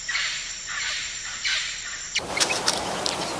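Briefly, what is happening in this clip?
Birds chirping in repeated short calls over a steady high insect-like tone.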